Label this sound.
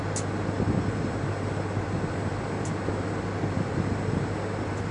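wind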